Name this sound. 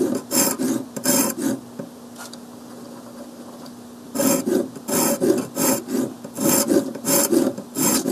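knife sharpener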